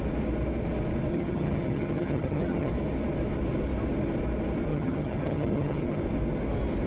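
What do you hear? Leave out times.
Cabin noise inside an Airbus A321 over the wing: its CFM56 jet engines and the airframe make a steady low rumble as the aircraft rolls along the ground.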